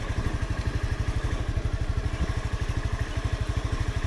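Vehicle engine running at low speed, a steady, rapid, even pulsing beat with most of its weight in the low end.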